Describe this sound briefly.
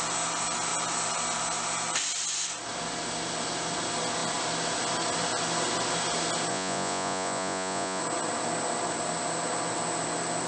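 CNC milling machine spindle running with a steady high whine while a small pointed engraving cutter engraves lettering into a 52100 tool-steel coin die.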